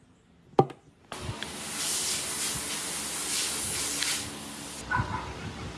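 A sharp click, then a loud steady hiss that lasts almost four seconds and cuts off suddenly, followed by faint small handling sounds.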